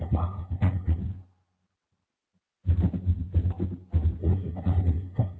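Two bursts of muffled knocking and clicking over a low electrical hum, each cutting in and out abruptly as a microphone noise gate opens and closes. The first burst runs about a second, and the second, longer one starts just under three seconds in.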